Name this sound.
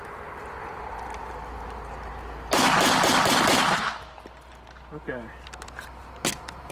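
pistol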